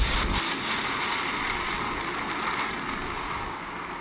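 Steady, even rushing hiss of heavy rain, with a low rumble that stops about half a second in.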